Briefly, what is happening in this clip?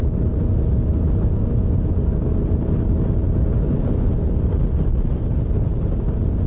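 Motorcycle engine holding a steady drone at highway cruising speed, mixed with wind rushing over the helmet-mounted microphone.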